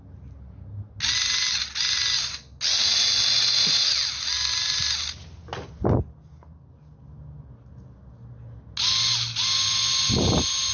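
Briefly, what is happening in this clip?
Small DC motor with a drill-type gearbox, run in short bursts off batteries: four spells of whirring gear noise, each starting with a rising whine as the motor spins up.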